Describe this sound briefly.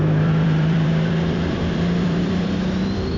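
Turbocharged modified pulling-tractor engine running on a dyno.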